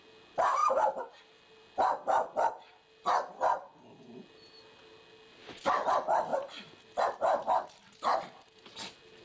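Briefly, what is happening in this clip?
Small dog barking repeatedly, in quick runs of two or three barks with short pauses between them.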